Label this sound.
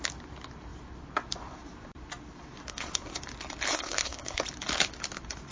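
plastic wrap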